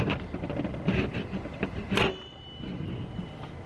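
Handling clicks of a slingshot's rubber band being fitted, then one sharp snap about two seconds in as the band's tie comes undone and the band springs loose, followed by a faint ringing.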